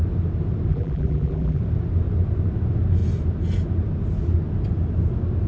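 Road and tyre noise in the cabin of a Haval H6 HEV cruising at motorway speed, a steady low rumble. Near the end it cuts off suddenly to a much quieter cabin sound at low speed.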